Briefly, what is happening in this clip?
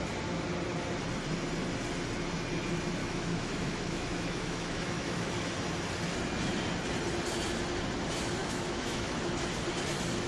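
Steady din of food-processing machinery running, with a continuous motor hum.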